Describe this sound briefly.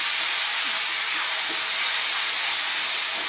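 Cream, mushrooms and sweetcorn sizzling with a steady hiss in a frying pan over a fairly high heat, stirred with a wooden spoon.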